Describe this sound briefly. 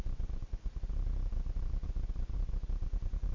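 Loud, steady, crackling low rumble of damaged audio from a rifle-scope camera's microphone, with no clear sound of its own.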